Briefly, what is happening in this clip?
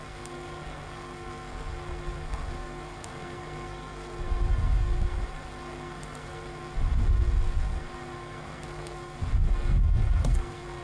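Steady electrical mains hum made of several steady tones, one of them pulsing evenly.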